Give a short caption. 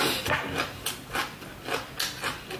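Close-up chewing of crunchy raw vegetables.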